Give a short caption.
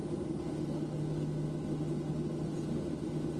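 Steady cabin noise of a Boeing 737-700 taxiing, heard inside the cabin. Its CFM56-7B engines hum evenly at low taxi power over a constant rush of air.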